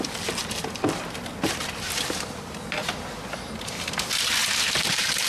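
Car's plastic glovebox being handled and lifted out of the dashboard: two sharp plastic knocks about half a second in and shortly after, then a stretch of scraping and rustling near the end.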